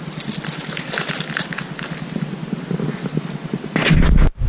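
New tapered roller bearings handled in plastic packaging: light rustling and small metallic clicks, then a loud low thump about four seconds in that cuts off suddenly.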